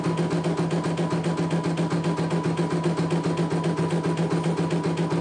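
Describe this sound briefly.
CNY E900 computerised embroidery machine stitching a design.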